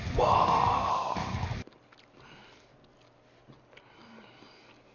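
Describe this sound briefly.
Close-miked eating sounds: biting and chewing, with small clicks as a plastic sauce cup and food are handled by the microphone.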